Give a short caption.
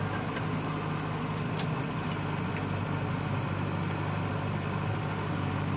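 Heavy diesel engine of the earthmoving machinery running steadily at close range.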